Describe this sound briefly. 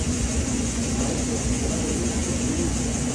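Steady mechanical hum with a constant low tone and an even hiss. It does not change at all.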